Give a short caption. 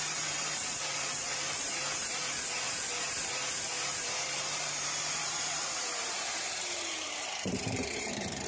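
Angle grinder with a 60-grit disc grinding the rough casting of a cast-iron vise body: a steady hiss over the motor's hum.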